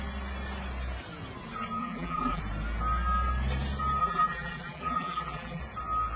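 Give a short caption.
Diesel engine of a heavy earth-moving machine working, its low rumble swelling and easing as it takes load.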